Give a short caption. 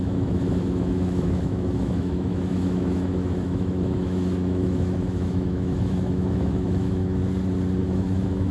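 Jet ski engine running.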